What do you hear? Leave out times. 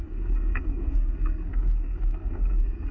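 Steady low rumble of wind on the microphone and bicycle tyres rolling over a rough asphalt path, filmed from a moving bike, with scattered light clicks and rattles from the bike.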